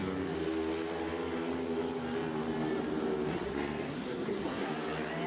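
Speedway motorcycles' single-cylinder engines racing round a shale oval, their pitch wavering up and down as the riders go through the bends and onto the straight.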